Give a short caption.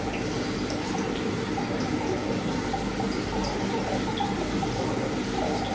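Water gurgling and trickling in a running reef aquarium, over a steady low hum from its circulation pumps.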